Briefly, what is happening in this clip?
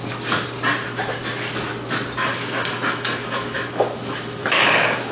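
Blue heeler (Australian cattle dog) whimpering and panting during play, with its claws tapping on a parquet floor.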